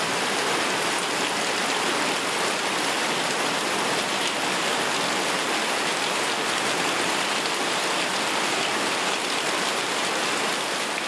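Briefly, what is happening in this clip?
Heavy rain pouring steadily onto paving and puddles.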